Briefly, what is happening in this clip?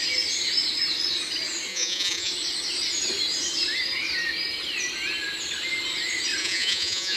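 Birds singing and calling in a dense outdoor chorus of short, high chirps and trills that runs on without a break.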